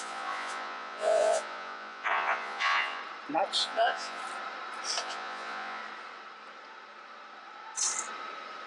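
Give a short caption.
Metal ladles scraping in steel topping pans and candy pieces dropping into a stainless-steel mixing bowl, in short scattered rattles and clinks, over a steady high hum.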